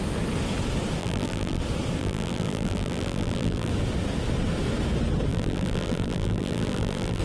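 Ocean surf breaking on a reef and washing over a rocky shore in a steady rush, with wind buffeting the microphone.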